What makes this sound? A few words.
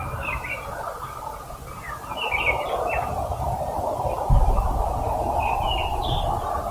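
bird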